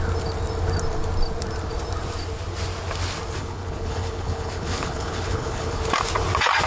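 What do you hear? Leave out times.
A cloth bag rustling as a carbon-steel skillet is pulled out of it.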